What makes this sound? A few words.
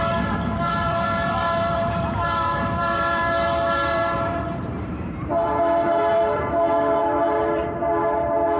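train horn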